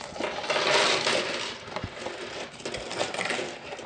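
Loose coins pouring out of a cardboard honor box and clattering onto a table. A dense rush of clinking comes about a second in, then scattered single clinks.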